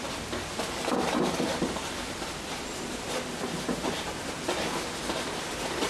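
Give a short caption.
A paintbrush dabbing and scrubbing oil paint onto canvas: faint, irregular scratchy taps and strokes.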